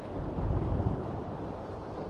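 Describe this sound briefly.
Small sea waves washing against shoreline rocks, with wind rumbling on the microphone.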